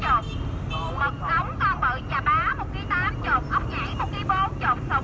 Speech > Solo speech
Woman sell squid and clam say 'Mực ống con bự chà bá một ký 80, mực ống nháy một ký 40, sò huyết một ký 40, sò huyết một ký 60, sò huyết một ký 70!'. Record use iPhone 7 Plus 2025.05.07 17:18